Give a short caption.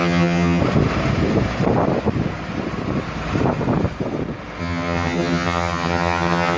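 A 1994 Chevrolet Kodiak dump truck's Caterpillar 3116 inline-six turbo diesel idling steadily.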